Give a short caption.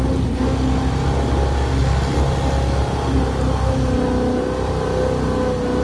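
Dune buggy engine running hard at steady high revs.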